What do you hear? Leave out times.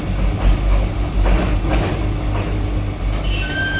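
Caterpillar 320 excavator running and travelling on its tracks, with a steady low engine rumble.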